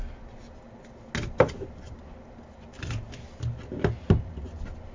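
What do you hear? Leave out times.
A series of short scrapes, clicks and knocks as a small cardboard trading-card box is handled and slit open with a box cutter.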